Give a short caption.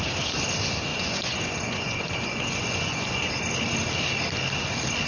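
Crickets chirping in a steady, high-pitched, rapidly pulsing chorus, with a fainter lower chirping under it.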